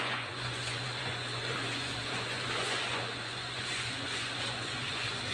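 Steady droning hum of a running room fan, with brief rustles of large paper charts being handled.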